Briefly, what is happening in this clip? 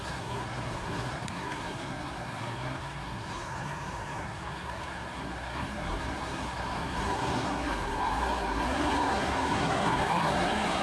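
Diesel engine of a Tatra dump truck running steadily.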